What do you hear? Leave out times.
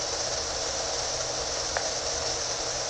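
Steady hiss of an open phone line during a pause in the call.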